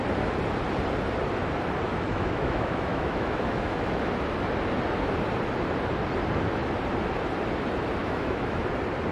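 Ocean surf: waves breaking and whitewater washing in, heard as a steady, even rush of noise.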